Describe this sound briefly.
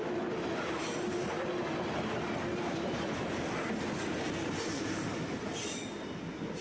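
Freight train of covered grain hopper cars rolling past close by: a continuous loud rumble and clatter of steel wheels on the rails, with some sharp high squeals now and then.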